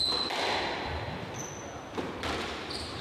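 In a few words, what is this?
squash ball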